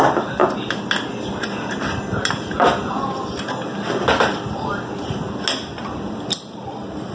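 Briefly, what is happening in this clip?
Hands handling a wooden beehive frame and a beeswax foundation sheet on a wooden table.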